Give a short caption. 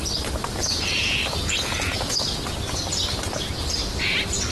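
Small birds chirping in short, scattered high calls over a steady low background rumble.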